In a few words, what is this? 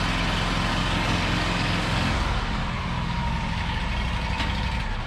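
lawn mower engine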